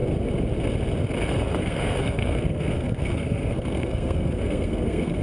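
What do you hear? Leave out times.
Steady rushing wind buffeting a head-mounted action camera's microphone during a downhill ski run, with the hiss of skis sliding over groomed snow swelling and fading through the turns.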